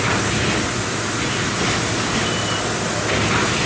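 A steady low mechanical hum with a faint hiss from the organ's machinery in the swell chamber, with two brief faint high whistles.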